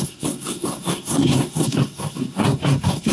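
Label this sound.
charcoal on paper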